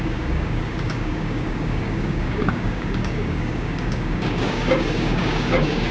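Plastic mailer bags rustling and a few light clicks as orders are packed, over a low steady hum; the rustling starts about halfway through and is loudest near the end.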